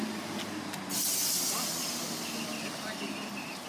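Class 319 electric multiple unit drawing to a stop at the platform: a steady low hum from the train, with a short hiss of air from the brakes about a second in.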